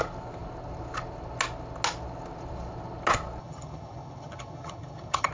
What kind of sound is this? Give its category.
Sound effects > Objects / House appliances